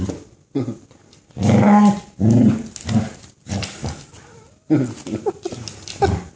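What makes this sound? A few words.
dog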